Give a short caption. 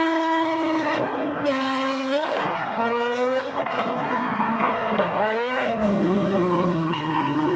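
Drift cars sliding through corners: engines revving up and down as the throttle is worked, at times two cars at once, with tyres squealing and hissing as they slide.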